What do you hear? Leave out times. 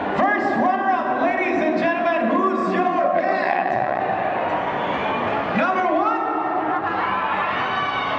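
Mostly speech: a man talking over a loudspeaker system.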